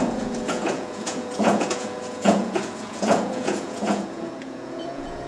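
A hydraulic press working in regular strokes, six of them a little under a second apart over a steady hum, as it pushes heavy concrete tower half-shells the last centimetres together.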